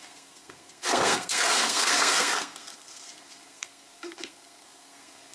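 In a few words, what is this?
metal case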